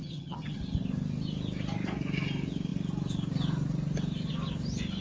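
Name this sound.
birds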